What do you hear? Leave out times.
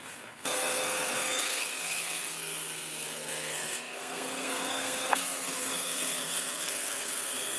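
Wood being sawn.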